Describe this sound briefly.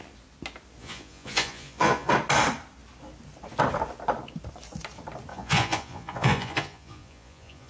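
Hard plastic toy plane parts being handled and fitted together: irregular clicks, knocks and short scraping rubs of plastic on plastic, in clusters with brief pauses between them.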